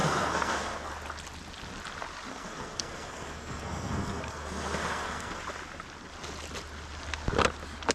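Sea surf washing onto a rocky shore, swelling and ebbing about every four to five seconds, with a few sharp knocks near the end.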